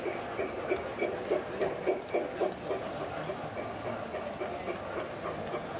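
Tinplate toy electric train with a steam-type locomotive running past on three-rail track: a steady motor hum with a regular clicking of the wheels over the track joints, about three clicks a second.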